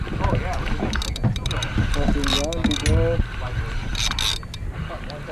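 Penn spinning reel being cranked by hand against a hooked fish, its mechanism whirring and clicking over a steady low rumble of wind on the microphone and the boat.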